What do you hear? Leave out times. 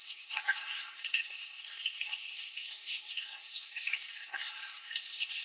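Night chorus of insects: a steady, high pulsing trill, with many short chirps and clicks from frogs scattered through it.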